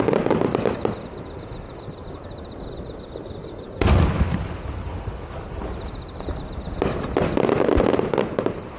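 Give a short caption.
Aerial firework shells bursting overhead.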